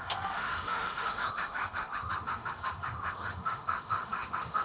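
An animal calling in a fast run of short repeated notes, about five a second, starting about a second in and carrying on with a few higher rising chirps among them. A single sharp click comes just after the start.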